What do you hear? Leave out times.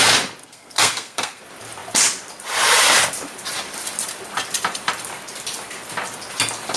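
Metal hand tools and pump parts clicking, knocking and scraping on a workbench as a small electric water pump is reassembled, over a steady background hiss. The knocks are scattered.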